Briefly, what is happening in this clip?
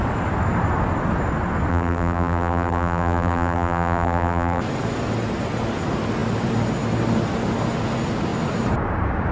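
A steady, even roar like distant traffic or aircraft, with a thin high steady whine over most of it.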